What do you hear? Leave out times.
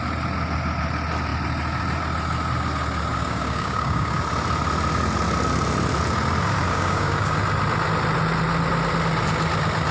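Hino FG 235 Ti crane truck's diesel engine running steadily, its note shifting slightly a few times, with a steady high whine over it.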